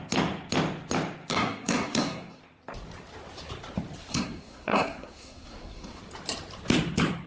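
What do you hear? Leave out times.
Sharp metal hammer blows seating new ball bearings onto the steel shaft of a vegetable slicer's drum. The blows come in quick runs.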